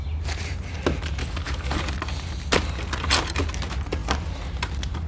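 Scattered light knocks and rustles over a low steady hum.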